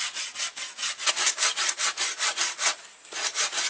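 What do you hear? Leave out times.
Folding pruning saw cutting through a wooden branch in quick, steady back-and-forth strokes, with two short pauses between runs of strokes.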